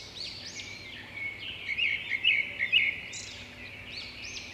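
Birds chirping: a series of short, high, arching chirps, with a louder run of quick twittering notes about one and a half to two and a half seconds in.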